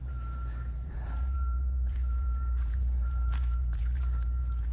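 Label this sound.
reversing alarm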